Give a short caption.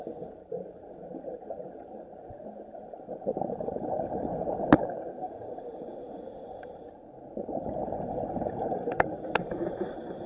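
A scuba diver breathing through a regulator underwater: about five breaths, each a short hiss of inhaled air through the demand valve alternating with a longer low bubbling rumble of exhaled air. A few sharp clicks come in between.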